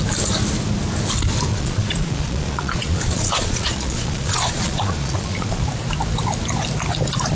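Coyote chewing and crunching on deer bones and guts close to the microphone: irregular sharp cracks and snaps, coming thicker near the end, over a steady low hum.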